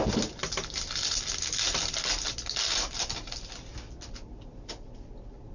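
Shiny plastic wrapper on a trading-card box crinkling and tearing as it is handled and opened, in quick crackly strokes. It fades after about three seconds to a few small clicks.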